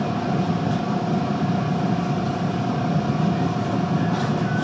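Bombardier T1 subway train rolling into a station, heard from inside the car: a steady rumble of wheels and running gear with a steady high whine over it.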